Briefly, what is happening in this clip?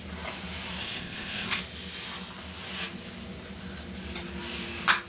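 Hair being brushed close to a sensitive microphone: a continuous scratchy swishing of bristles through hair.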